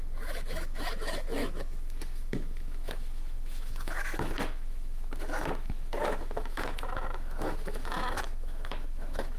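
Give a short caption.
Cardstock being handled at close range: intermittent rustling, scraping and light ticks of paper as a glued tab is folded and the card pieces are fitted together.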